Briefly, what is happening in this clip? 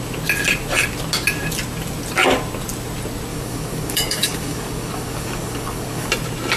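Metal fork clinking and scraping on a dinner plate during a meal, in scattered short clicks.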